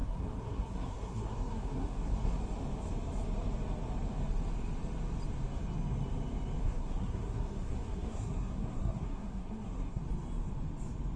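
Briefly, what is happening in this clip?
Steady low road and tyre rumble of a moving car on a wet highway, heard from inside the cabin.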